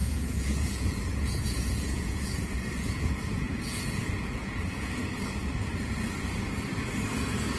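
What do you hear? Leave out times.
Freight train passing close by, its wagon wheels running on the rails with high-pitched wheel noise.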